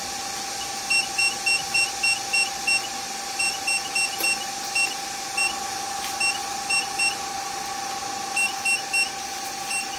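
Touchscreen key beeps from a 980 nm diode laser machine: about two dozen short, identical high beeps in quick runs of several, one per tap as the settings are stepped up and down. A steady high hum runs underneath.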